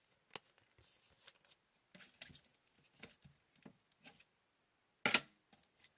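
Trading cards being handled with gloved hands: scattered small clicks and rustles, with one louder sharp rustle about five seconds in.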